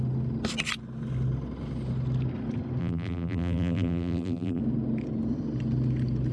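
A steady low motor hum that swells and eases every second or two, with a sharp knock about half a second in and another near the end.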